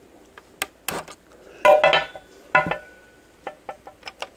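Clicks and clinks of a metal screwdriver prying at a ribbon-cable connector on a laptop motherboard. The loudest clatter comes about two seconds in, another a second later, then a run of small quick ticks.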